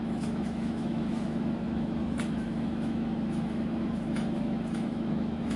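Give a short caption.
Grooming shears snipping the hair between a dog's paw pads, crisp clicks at irregular intervals, sometimes in short runs. A steady low hum lies underneath.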